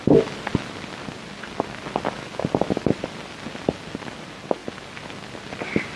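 Small knocks and clicks of objects being handled on a table, with a louder thump about half a second in and a quick run of clicks around the middle, over the steady hiss of an old film soundtrack.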